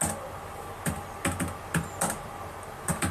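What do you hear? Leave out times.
Computer keyboard being typed on, about a dozen single keystrokes at a slow, uneven pace as a short sentence is entered letter by letter.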